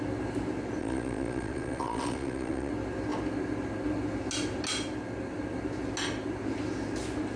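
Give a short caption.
A metal spoon clinking and knocking against a glass mixing bowl and a cream tub while scooping firm cream.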